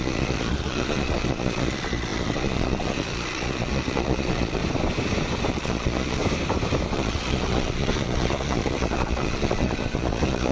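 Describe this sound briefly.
Adventure motorcycle's engine running as it rides slowly over a rough dirt track, mixed with wind noise on the microphone.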